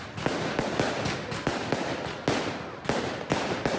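Fireworks display: a rapid, irregular series of sharp bangs, about three a second, from aerial shells bursting over a continuous din.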